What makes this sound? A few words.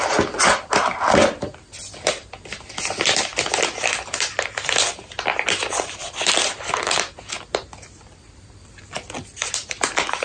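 paper packaging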